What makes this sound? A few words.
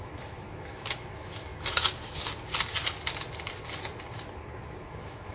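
paper pages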